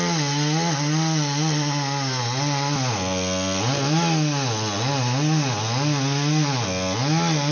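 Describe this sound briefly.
Electric saw cutting neem tree wood, its motor pitch rising and falling over and over as it cuts.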